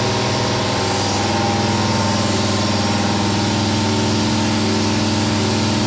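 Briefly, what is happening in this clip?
1995 Haas VF-3 CNC vertical mill cutting a metal block with an end mill under coolant spray: a steady spindle-and-cutting hum.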